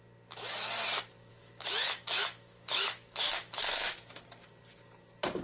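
Cordless drill-driver with a hex bit tightening screws into a plastic RC-car bulkhead brace: one longer run of the motor, then five short bursts as the screws are snugged down, the pitch dipping and rising as the screw takes load. A single sharp knock near the end.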